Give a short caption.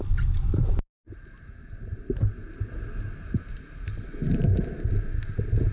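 Muffled underwater sound picked up through an underwater camera: a low rumble of water movement with gurgling and scattered clicks.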